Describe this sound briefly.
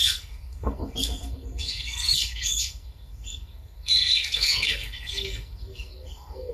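Songbirds calling at a feeding spot.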